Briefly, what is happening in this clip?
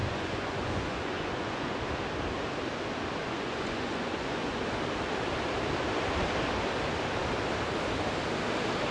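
Steady rushing of a glacier-fed mountain torrent, the young Rhone tumbling over rocks.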